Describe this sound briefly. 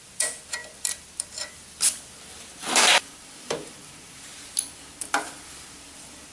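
Scattered metallic clicks and clanks from a valve spring compressor working on a diesel cylinder head as the valves are taken out.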